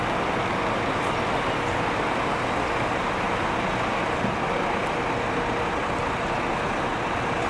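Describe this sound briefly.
Diesel engine of a Volvo B450R double-decker coach running steadily as the coach drives slowly into a bus-terminal bay and pulls up close by, with a faint steady hum under the engine noise.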